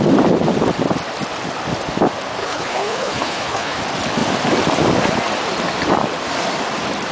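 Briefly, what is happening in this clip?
Sea surf washing and sloshing into a rocky seawater pool, with wind buffeting the microphone.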